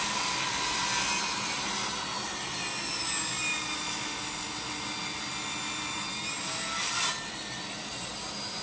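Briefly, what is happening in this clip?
Handheld circular saw running and cutting through MDF board, its whine shifting in pitch as it cuts.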